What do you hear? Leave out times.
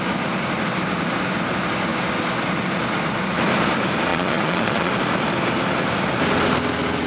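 Robin HR200 light aircraft's piston engine and propeller running steadily in cruise, heard from inside the cockpit.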